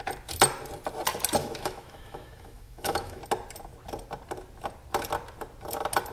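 Small metal clicks and taps in short bunches, a few times, as a bolt and a fog-light bracket are handled and fitted to a motorcycle's crash bar.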